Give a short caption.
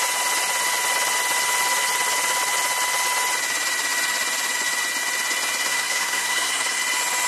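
Aircraft turbine engine whining steadily: a high, even whine of several tones over a hiss, with little low rumble.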